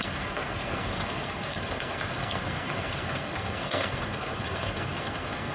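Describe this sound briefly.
Wood fire crackling with a steady hiss and scattered sharp pops.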